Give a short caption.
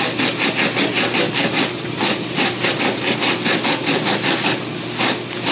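A small dog's claws scratching at carpet as it digs.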